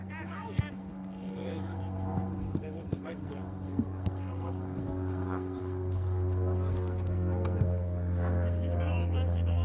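Football match sound: distant players shouting, now and then a sharp knock of the ball being kicked, over a steady low hum that gets louder in the second half.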